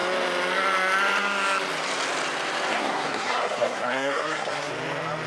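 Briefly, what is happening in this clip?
Folkrace cars racing on a loose gravel track, their engines revving hard and the engine note rising and falling as they accelerate and lift through the corners.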